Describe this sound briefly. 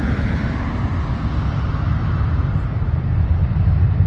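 Jet airliner engines running, a steady noise with a deep rumble that swells and ebbs.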